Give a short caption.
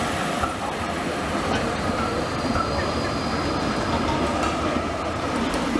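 Basel tram passing close by: a steady rumble of steel wheels on street rails, with a few clicks.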